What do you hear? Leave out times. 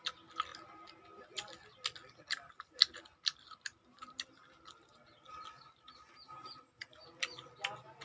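Close-up mouth sounds of chewing and sucking fresh lemon slices.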